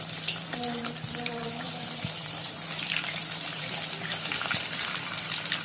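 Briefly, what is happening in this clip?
Bread-crumbed chicken cheese rolls deep-frying in hot oil, a steady dense sizzle with fine crackling as the oil bubbles around the freshly added rolls.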